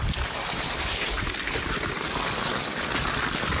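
Steady rushing, scraping hiss of a person sliding down a snowy slope on his backside, with wind rumbling on the phone's microphone.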